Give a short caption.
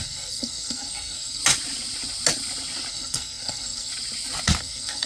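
Steady high-pitched insect chorus.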